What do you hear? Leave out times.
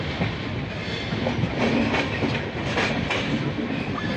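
Long-distance passenger train running, heard from the side of a moving coach: a steady rolling rumble with irregular clickety-clack of wheels over rail joints and crossings.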